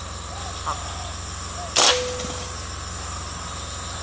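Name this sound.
air rifle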